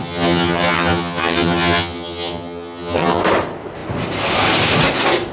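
Cardboard box and styrofoam packing being opened and handled: a series of scrapes and rustles, with a sharper knock about three seconds in.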